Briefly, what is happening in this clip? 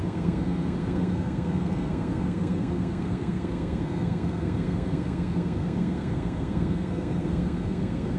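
Jet airliner's turbofan engines and rushing air heard from inside the cabin in flight: a steady drone with a constant low hum running through it.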